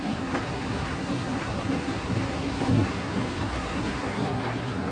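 Steady rushing hiss of water running down a log flume chute and churning into its splash pool.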